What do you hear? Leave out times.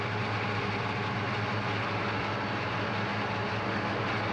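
Steady road and wind noise inside a moving car, with the low, even drone of Southern Pacific diesel freight locomotives running alongside.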